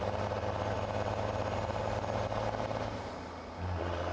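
Lifted Chevy crew-cab truck's diesel engine running loudly as the truck drives by, dipping briefly about three and a half seconds in before picking up again.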